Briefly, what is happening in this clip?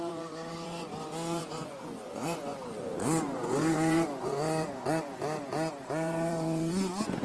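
OBR G340 two-stroke gas engine of a 1/5-scale Losi MTXL RC monster truck, revving up and down over and over as it is driven hard, its pitch climbing and dropping with the throttle.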